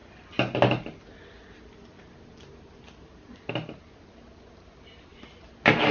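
Kitchen scissors snipping through tape-covered paper, two short crunchy cuts a few seconds apart. Near the end the scissors are set down on a table with a clatter.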